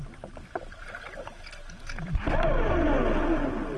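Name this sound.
scuba bubbles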